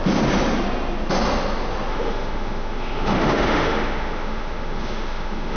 Sports hall setting up for lunch
UK, 8 March 2011, ~11:00